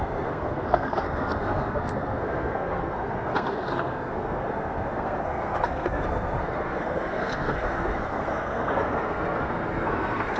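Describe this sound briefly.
Shallow lake water sloshing and lapping around an angler wading at the shore.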